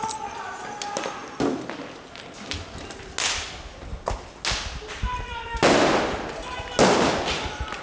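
Four loud explosive bangs with long echoing tails, the third, about five and a half seconds in, the loudest, with voices calling out between them in a street riot.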